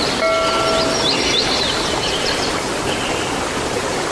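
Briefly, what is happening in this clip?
River water flowing steadily, with scattered faint high chirps.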